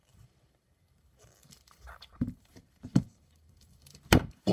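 A book being handled close to the microphone: rustling starting about one and a half seconds in, with several knocks, the sharpest near the end.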